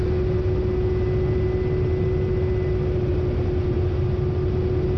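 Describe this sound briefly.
Kamov Ka-52 attack helicopter in flight, heard from a camera mounted on its airframe: a steady rush of rotor and turbine noise with a constant whine running through it.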